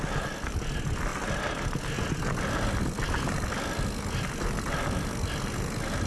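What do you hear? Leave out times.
Mountain bike rolling fast over a dirt singletrack trail: knobby tyres rumbling on dirt and leaves, the bike rattling over bumps, and wind buffeting the camera microphone.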